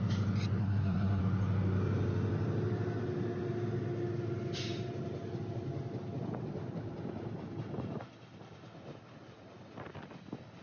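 Union Pacific diesel-electric train passing close by: a loud, steady low drone from the locomotives with a few sharp clicks, dropping off suddenly about eight and a half seconds in to a quieter rushing noise.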